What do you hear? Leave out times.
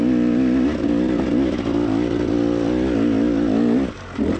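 Dirt bike engine under hard riding.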